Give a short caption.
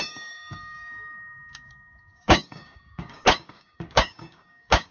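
A cowboy action shooting stage: a string of gunshots from a shotgun and a rifle, with the ringing of struck steel targets after many of them.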